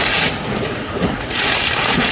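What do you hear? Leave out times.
Dried cassava pieces poured from a plastic bucket onto a tarp.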